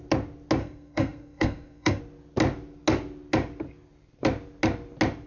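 Repeated hammer blows, about two a second, on steel, using a pry bar to force a splined coupling down onto its shaft. Each strike gives a short metallic ring. There is a brief pause a little past the middle.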